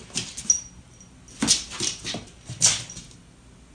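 A cat pouncing after a laser dot around a paper grocery bag on a hardwood floor: a few short thumps and scuffs of paws and paper, the loudest about one and a half and two and a half seconds in.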